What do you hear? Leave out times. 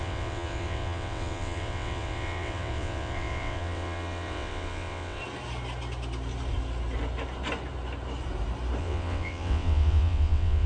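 Heavy diesel earthmoving machinery running.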